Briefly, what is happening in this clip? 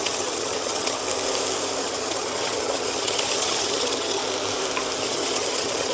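Chopped onion and okra frying in hot olive oil in a frying pan, sizzling steadily, with a few light clicks from wooden spatulas stirring them.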